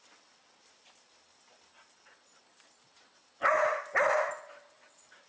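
A dog barks twice in quick succession, about half a second apart, partway through, each bark echoing off the garage walls.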